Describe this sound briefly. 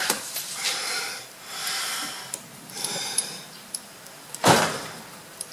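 Handling noises from a cast-metal brake master cylinder being assembled by hand: scattered small clicks and rubbing scrapes.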